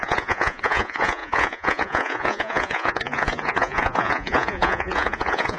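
A close crowd of men clapping fast and unevenly, many hands at once, with voices mixed in.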